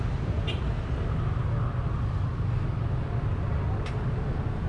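Steady low rumble of street traffic, with two faint sharp clicks about half a second in and about three and a half seconds in.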